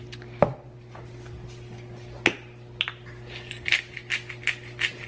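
A hand-twisted spice grinder grinding salt and pepper onto tomato slices: a run of quick, short clicks from about three seconds in, after two sharp knocks on the stone countertop. A steady low hum runs underneath.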